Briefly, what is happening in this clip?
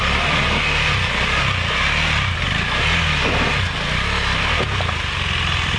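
Single-cylinder engine of a KTM 390 Adventure motorcycle running off-road, its revs rising and falling unevenly.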